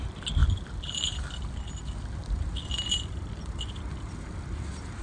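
Small metal fittings on a toy poodle's harness and leash jingling twice, briefly, about half a second in and about two and a half seconds in, as the dog sniffs along the street. A steady low outdoor rumble runs underneath.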